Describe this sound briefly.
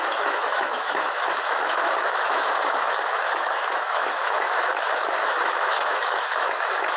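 Audience applauding steadily and densely.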